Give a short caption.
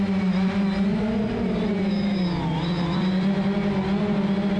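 Multirotor drone's propellers buzzing at a steady pitch, which dips and recovers a few times as the motors change speed.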